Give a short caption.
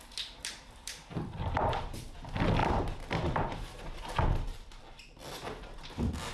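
Shiplap pine floorboards being set down and shifted into place on the floor: a run of irregular hollow wooden knocks and thunks.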